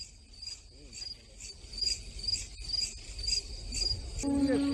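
Crickets chirping in steady, evenly repeated high-pitched pulses, with a man's voice starting near the end.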